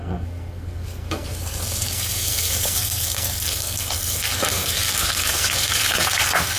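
Frogs deep-frying in hot oil: a sizzle that swells from about one and a half seconds in, with sharp pops and crackles scattered through it, which the cooks put down to the frogs' eggs bursting.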